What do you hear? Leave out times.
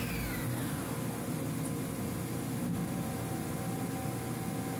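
Haas VF-9/50 CNC mill's CAT50 spindle running with a high whine.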